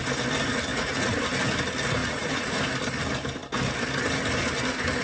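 Countertop blender with a glass jar crushing ice in water: a loud, continuous grinding rattle of ice against the blades and jar. It cuts out for an instant just before three and a half seconds in, then runs on.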